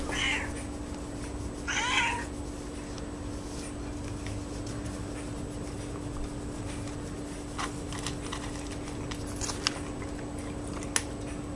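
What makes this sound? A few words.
cat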